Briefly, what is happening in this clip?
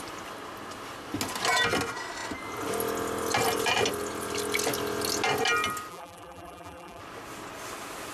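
Small metal camping cookware being handled and put away on a wooden table: a few sharp clinks of cups and lids, and two longer stretches of rubbing and scraping as pieces are wiped and stacked, over a steady background hiss.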